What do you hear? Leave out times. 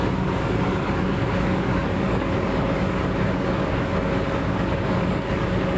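Excavator's diesel engine running steadily at idle, a constant hum with a steady pitched drone and no change in speed.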